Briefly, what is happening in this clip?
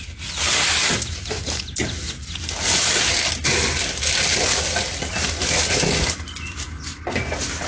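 Pop-up soccer goal's net fabric and pole sleeve rustling and flapping as a frame pole is worked into it by hand, with scattered light clicks and knocks of the pole and fittings.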